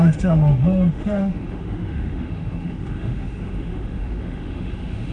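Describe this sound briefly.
Freight train cars rolling past, a steady low rumble heard from inside a vehicle's cabin.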